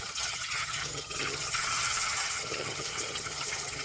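A stream of water splashing steadily onto a plastic toy dump truck, rushing and spattering off its cab and open bed onto the wet ground.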